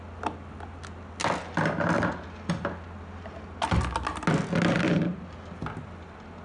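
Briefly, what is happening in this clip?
Hard plastic base cover of an electric kettle clicking, knocking and cracking as it is unscrewed, handled and pulled off.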